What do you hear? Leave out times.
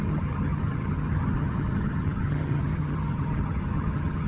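Steady road noise of a moving car heard from inside the cabin: a low rumble of tyres, engine and wind.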